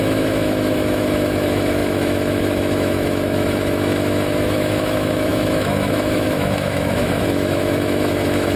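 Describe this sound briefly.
Jr sprint car engine running hard at racing speed, heard from an onboard camera on the car, its pitch swaying gently up and down as the throttle is worked through the turns.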